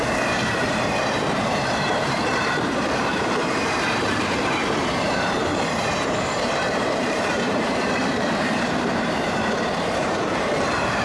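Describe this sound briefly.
CSX double-stack intermodal train rolling past, its mostly empty well cars giving a steady rumble and clatter of wheels over the rail, with thin wavering squeals from the wheels throughout.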